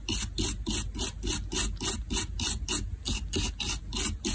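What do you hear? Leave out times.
Toothbrush bristles scrubbing caked dust off a laptop's cooling fan blades and housing.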